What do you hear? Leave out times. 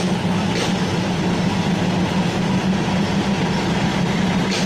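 Diesel railcar passenger train rolling past as it departs: a steady diesel engine hum under a rumbling of wheels, with sharp clicks, often in pairs, as the wheels cross rail joints.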